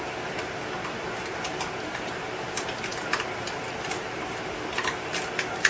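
A handful of small, irregular clicks and taps as small model parts are handled and pressed into a scenery base, the sharpest near the end, over a steady background hum.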